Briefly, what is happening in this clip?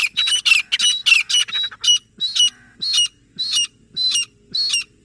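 Grey francolins calling.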